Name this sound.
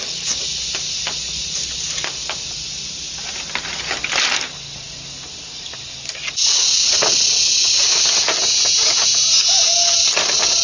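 insects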